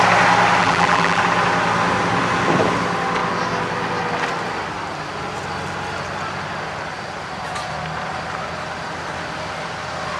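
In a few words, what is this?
tractor engine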